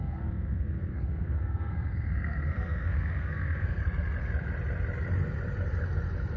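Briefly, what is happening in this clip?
Car engines running with a steady low rumble.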